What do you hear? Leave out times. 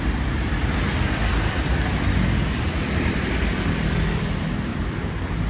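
City street traffic: cars and motorbikes driving past close by, a steady rumble of engines and tyres.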